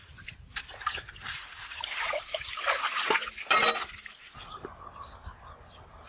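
Water splashing and dripping as peeled potatoes are handled and rinsed in water, with a sharp splash about three and a half seconds in. The water sounds stop about four and a half seconds in.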